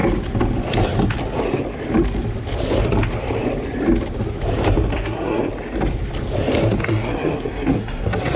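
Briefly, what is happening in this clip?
Water splashing and rushing past a racing single scull as it is rowed.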